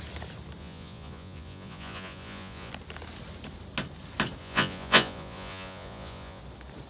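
Four sharp knocks in quick succession about halfway through, the last the loudest, from hand work on a bamboo-and-thatch hut frame.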